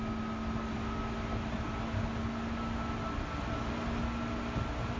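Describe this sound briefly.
205 series electric train running at speed. The whine of its external-fan traction motors sits over a steady rumble of wheels on rail.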